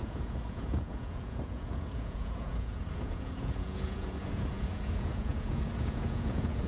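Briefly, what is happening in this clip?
A BMW M2 Competition at speed: steady low wind and road rumble, with the twin-turbo straight-six's note faintly rising through the revs several times.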